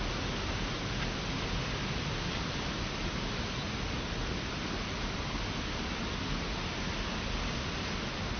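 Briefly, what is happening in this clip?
Steady rush of a rocky stream's rapids and white water.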